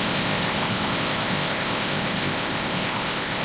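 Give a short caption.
Two-stroke fuel mix (petrol with oil) pouring steadily from a jerry can through a plastic funnel into a rock drill's fuel tank, a continuous splashing trickle.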